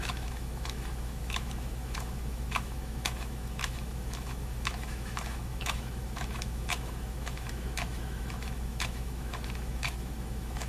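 Walking mechanism of a 9-inch vintage walker doll clicking as its legs are swung back and forth by hand: a string of faint, irregular clicks, about two or three a second.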